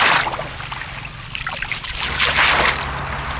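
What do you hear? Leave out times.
Wading through shallow marsh water and grass.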